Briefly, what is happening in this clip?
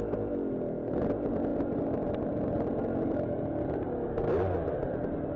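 Dirt bike engine running and revving up and down, with a few sharp knocks and clatter from the bike over rough ground.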